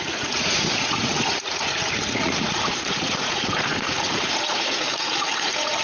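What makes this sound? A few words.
trickling water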